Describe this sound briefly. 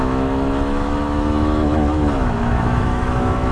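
A Suzuki Gixxer SF's single-cylinder engine accelerates hard through the gears.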